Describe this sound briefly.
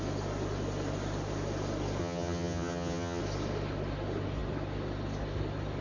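Steady low hum under an even rushing, bubbling water noise: aquarium filtration, an electric air pump and the filter it drives, running in the fry tanks.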